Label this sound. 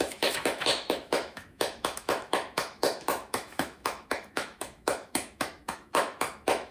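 hand clapping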